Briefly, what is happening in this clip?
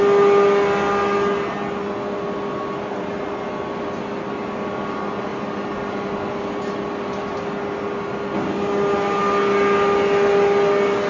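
Heavy forge-shop machinery running with a steady hum and a pitched whine.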